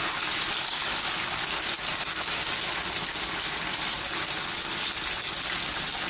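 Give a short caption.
Sabudana vada (sago-and-potato patties) deep-frying in hot oil in a steel pan: a steady sizzling hiss with a few louder bursts of crackling.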